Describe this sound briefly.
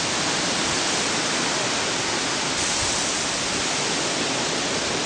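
Hurricane-force storm wind rushing through trees and shrubs, a dense steady hiss of thrashing leaves and branches.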